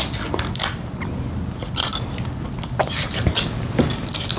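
Close-up clicks and crinkly scratches from handling and unwrapping a foil-wrapped, bottle-shaped liquor-filled chocolate, scattered and busiest in the second half.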